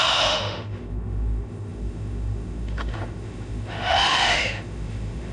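A woman gasping, two sharp, breathy intakes of breath about four seconds apart, with a faint shorter breath between them, over a low steady hum.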